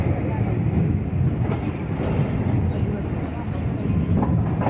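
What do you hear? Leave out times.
Passenger coaches of the Tezgam Express rolling slowly over jointed track, heard from aboard. A steady rumble runs under repeated clacks of wheels over rail joints.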